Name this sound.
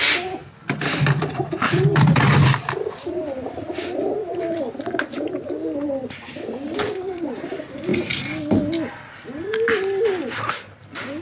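pigeon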